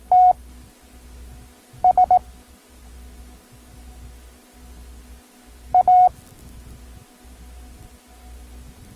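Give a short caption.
Slow practice Morse code from a training cassette: a single steady beep tone keyed in quick short clusters, one character at a time.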